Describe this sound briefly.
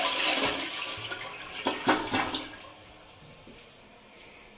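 Sterling Windham toilet flushing.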